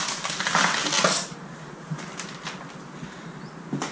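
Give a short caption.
Footsteps and handling noise in a wrecked locomotive cab.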